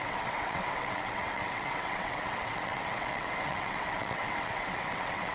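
Steady background hiss with a faint constant hum: room tone with no distinct sound event.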